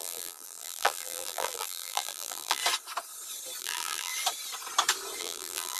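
Powder-coated iron tube sections of a climbing-rose arch frame being slotted together, giving scattered light clicks and taps at irregular intervals, with some paper rustling as the tubes are unwrapped.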